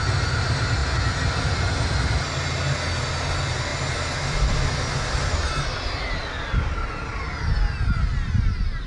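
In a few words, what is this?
circular saw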